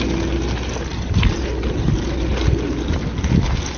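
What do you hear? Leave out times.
A stroller's wheels rolling over a dirt path, with footsteps: a steady low rumble and scattered soft knocks and crunches.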